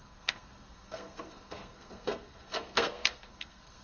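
Sharp clicks and small metallic clinks from pliers and wiring being worked against an air conditioner's sheet-metal cabinet while the wiring is stripped out. There are about eight of them, irregularly spaced, some ringing briefly.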